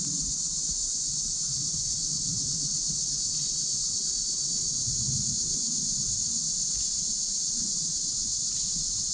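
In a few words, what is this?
insects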